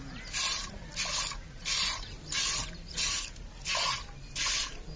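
Milk squirting from a cow's teats into a stainless steel pot during hand milking: a rhythmic hiss of jets, about three every two seconds.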